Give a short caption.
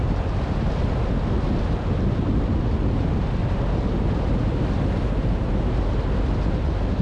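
Steady rushing wind and road noise of a moving car, with wind rumbling low and heavy on the microphone.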